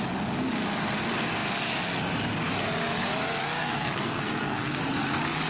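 Several demolition-race pickup trucks running hard together on a dirt track: a loud, steady engine din, with pitches rising and falling as the trucks accelerate and lift off.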